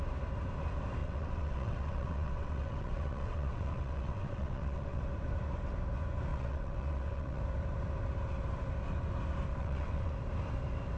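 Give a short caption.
Semi truck driving on the highway: a steady low engine and road rumble, with a constant whine-like tone riding on top and no change in speed or load.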